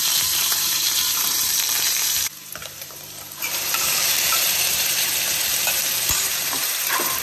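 Food frying and sizzling in a pan, a dense steady hiss in two stretches with a quieter dip about two and a half seconds in. It cuts off suddenly near the end.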